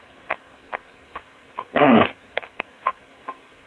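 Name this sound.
ticking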